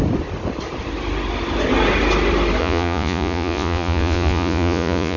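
Steady low rumble of a covered concrete parking garage, vehicle and building noise with no clear single event.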